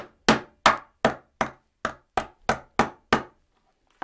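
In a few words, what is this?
hammer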